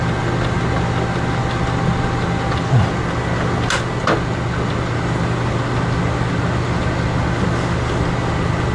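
Canon G1010 inkjet printer being opened and handled: a pair of sharp plastic clicks about three and a half seconds in and fainter ones near the end, over a steady low hum.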